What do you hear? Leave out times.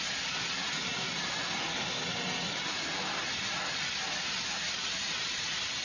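Steady hiss of a high-pressure blasting nozzle spraying against a large metal drum, running continuously without a break.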